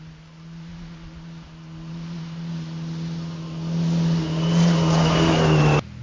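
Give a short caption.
Cross-country rally car engine at full throttle, approaching and passing close by with its pitch dropping as it goes past.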